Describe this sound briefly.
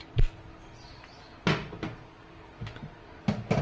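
Irregular knocks, clicks and rattles from hands handling a chronograph and adjusting its tripod head.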